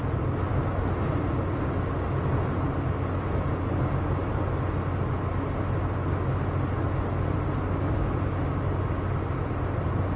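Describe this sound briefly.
Road noise heard from inside a car's cabin at highway speed: a steady rumble of tyres on pavement with a low, even drone underneath.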